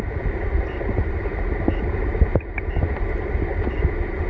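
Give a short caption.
Fast-flowing stream water heard underwater through a submerged camera: a steady rushing with a strong low rumble.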